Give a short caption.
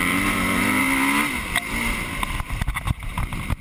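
Dirt bike engine heard from the bike itself while riding a motocross track, its pitch rising and falling over and over as the throttle is opened and closed.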